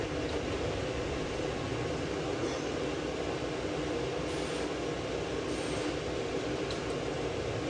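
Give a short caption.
Cabin noise of a Volvo B5LH diesel-electric hybrid double-decker bus on the move, heard from the upper deck.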